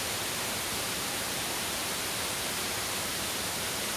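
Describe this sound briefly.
Mountain waterfall: a steady, unbroken rush of falling water, even from deep to high pitches.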